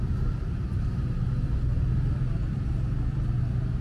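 A motor vehicle's engine running steadily close by, a low hum that grows stronger about a second in, over general street noise.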